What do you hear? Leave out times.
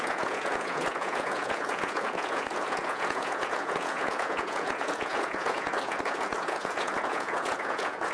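A crowd of people clapping in dense, steady applause.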